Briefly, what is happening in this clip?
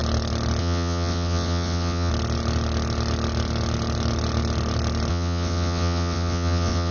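Small boat motor (the '224') driving a 7-inch two-blade prop, running at a steady, unchanging speed.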